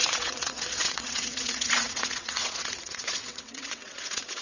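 Clear plastic bags of diamond painting crystals crinkling and rustling as they are handled and worked open, a continuous irregular crackle.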